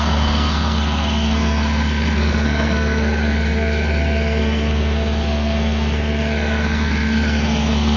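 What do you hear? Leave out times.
Hitachi EX120 excavator's diesel engine running steadily.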